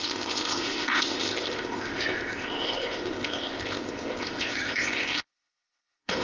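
Tap water running and splashing into a stainless-steel kitchen sink, with one sharp knock about half a second in. The sound drops out completely for about a second, two-thirds of the way through.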